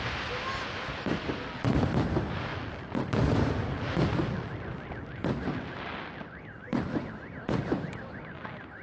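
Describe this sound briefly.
Aerial fireworks display.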